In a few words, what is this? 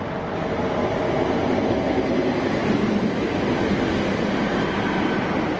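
train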